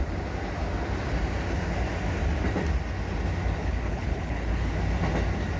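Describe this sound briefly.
Electric commuter train running along the line, heard from inside the car: a steady low rumble of wheels and running gear, with occasional clicks as the wheels pass over rail joints.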